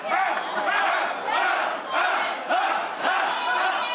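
Wrestling crowd shouting together in a repeated rhythm, about two yells a second, with a few sharp knocks among it.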